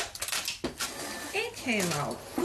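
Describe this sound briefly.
Sublimation transfer paper rustling and tearing in short scattered crinkles and clicks as it is peeled off a freshly heat-pressed mug.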